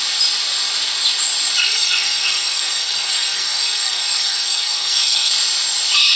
A hawk screeching at some distance. Probably a Cooper's Hawk.
field-recording, screech, hawk